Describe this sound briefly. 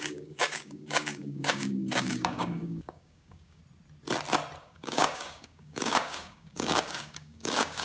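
Kitchen knife slicing young petai Cina (lead tree) pods on a plastic cutting board.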